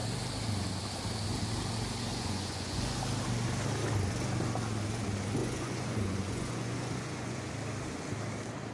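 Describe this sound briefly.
Rushing mountain stream with a Suzuki KingQuad 750 ATV's single-cylinder engine running under it as the quad crawls over rocks through the water.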